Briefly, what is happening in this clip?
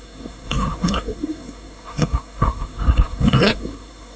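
Computer keyboard typing and mouse clicks: irregular short clicks and taps.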